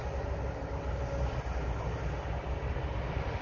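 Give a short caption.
Kobelco SK200 hydraulic excavator's diesel engine running steadily under load while digging dirt.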